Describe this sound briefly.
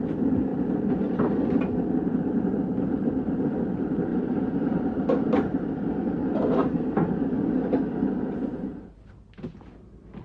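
Small kerosene pressure stove (Primus type) burning steadily under a metal pan, with a few scrapes of a utensil in the pan.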